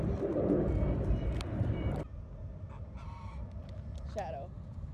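A steady low rumble that cuts off abruptly a little under two and a half seconds in, followed by a quieter stretch in which a goose honks near the end.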